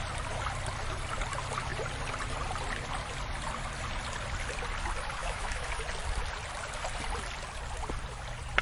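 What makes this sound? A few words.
river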